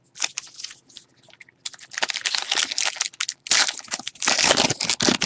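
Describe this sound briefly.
A 2013 Topps Gypsy Queen baseball card pack wrapper being torn open and crinkled by hand. There are a couple of short crinkles.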